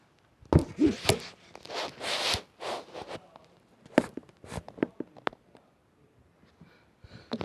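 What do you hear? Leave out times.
Handling noise from a phone camera being moved and set up.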